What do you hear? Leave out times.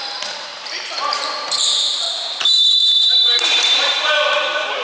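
Basketball game on a hardwood gym floor: sneakers squeaking in short high chirps as players cut and jump, with a ball bouncing, in a large echoing hall.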